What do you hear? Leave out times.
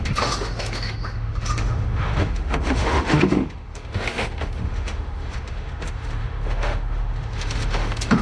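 Scrap clattering and crashing as it is thrown out of a pickup truck's bed: a run of irregular metallic bangs and clinks, over a steady low engine hum.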